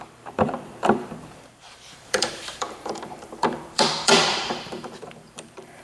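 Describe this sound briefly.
Steel hand tools clicking and clinking on a motorcycle's fuel-tank bolt as it is undone with a wrench and a ratchet: scattered sharp clicks.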